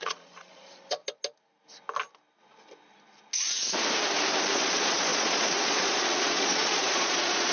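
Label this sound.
angle grinder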